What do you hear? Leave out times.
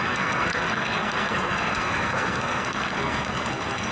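Sn3 model freight train rolling along the layout track: a steady rolling rumble from the cars' wheels, with irregular sharp clicks as they cross rail joints.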